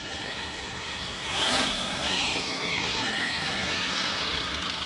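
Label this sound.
RC truck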